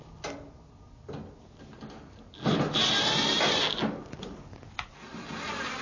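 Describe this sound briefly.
Cordless power driver running in two screws, one after the other.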